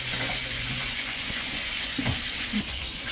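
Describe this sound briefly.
Chicken wings sizzling steadily in hot oil in a frying pan on a gas burner. Now and then a utensil clicks against the pan as the wings are turned and lifted out.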